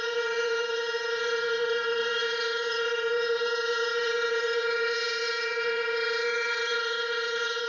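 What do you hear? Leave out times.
ACA Banshee outdoor warning siren sounding a loud, steady tone during a siren test.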